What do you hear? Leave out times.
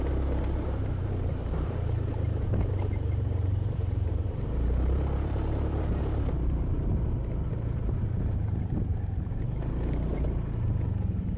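Wind buffeting the microphone of a handlebar camera on a moving motor scooter.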